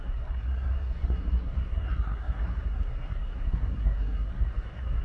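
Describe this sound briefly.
Steady low outdoor rumble.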